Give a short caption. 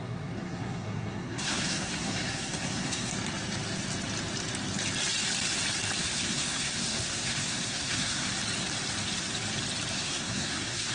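Pork rib pieces sizzling in hot oil in a frying pan.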